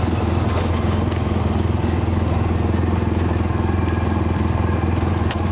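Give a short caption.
An off-road vehicle's engine running steadily as it drives along a rough dirt trail, with a few short knocks and rattles.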